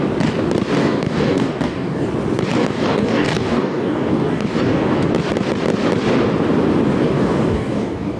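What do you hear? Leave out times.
Fireworks display.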